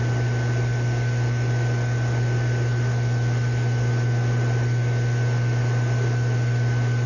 Sound effects > Other mechanisms, engines, machines
COMAv-Samsung Galaxy Smartphone, CU Projector, Slide, Fan Nicholas Judy TDC
A slide projector fan.